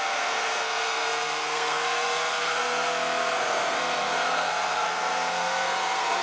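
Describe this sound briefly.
Overhead-cam engine running at very high revs, a steady mechanical whine made of several tones that rises slowly in pitch.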